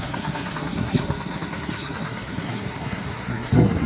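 Wind buffeting a phone's microphone: an uneven low rumble, with a louder gust near the end.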